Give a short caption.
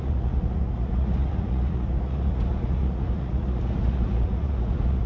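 DAF XF 480 truck cruising at motorway speed, heard inside the cab: a steady low rumble of its PACCAR MX-13 six-cylinder diesel mixed with tyre and road noise.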